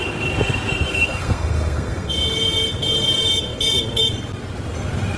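A vehicle horn honks in a string of short toots about two and a half seconds in, over the constant rumble of riding a motorcycle through city traffic.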